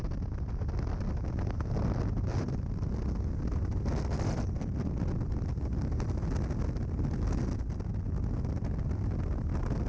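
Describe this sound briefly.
Loud, steady rush of freefall wind buffeting a helmet-mounted camera's microphone.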